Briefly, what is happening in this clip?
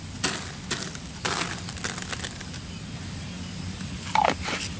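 Short scattered scrapes, taps and rustles, about a dozen of them, from hands working over a small ground trap and sprinkling grain onto its cardboard base, over a faint steady low hum.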